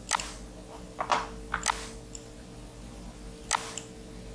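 About five faint, sharp computer mouse clicks, scattered and irregular, with near silence between them.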